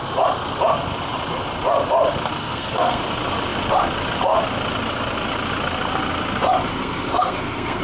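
Toyota Land Cruiser SUV rolling slowly in, its engine a steady low rumble, while a dog barks about nine times at irregular intervals, several barks coming in quick pairs.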